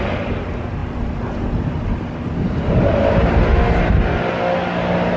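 Petrol leaf blower running, a continuous engine drone that swells in pitch and level from about two and a half seconds in.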